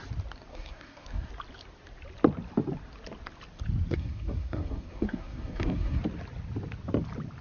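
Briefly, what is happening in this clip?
Kayak paddling: paddle blades dipping and splashing in the water, with irregular knocks and splashes against an inflatable kayak.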